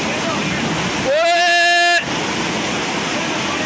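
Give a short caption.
Flash-flood water from a cloudburst rushing through a street, a steady loud rush, with people's high-pitched cries over it.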